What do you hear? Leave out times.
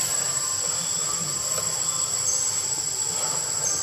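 Steady high-pitched insect chorus.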